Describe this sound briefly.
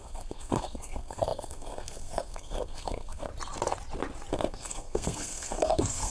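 A person chewing and eating close to a clip-on microphone.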